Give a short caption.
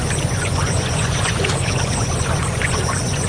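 Shallow canal stream running and trickling steadily.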